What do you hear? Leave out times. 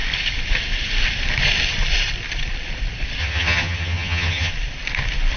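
Skiing downhill on snow.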